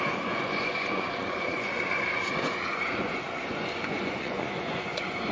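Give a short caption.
A boat's engine running steadily with a high, slightly wavering whine. Wind buffets the microphone in irregular gusts.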